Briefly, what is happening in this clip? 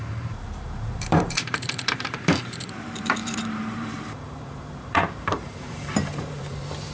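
Small hard objects handled on a wooden workbench: scattered sharp clicks and clinks.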